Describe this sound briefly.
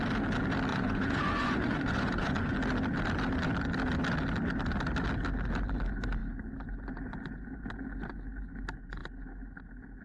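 Electric scooter riding fast, a loud, steady rush of rolling and air noise close to the deck.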